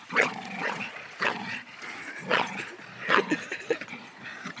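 Staffy-type dog giving short, excited barks and yips, one every second or so, while it tugs on a rope with its teeth.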